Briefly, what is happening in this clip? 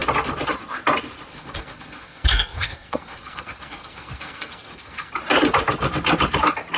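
Hands working at a wooden shelf bracket on a wall.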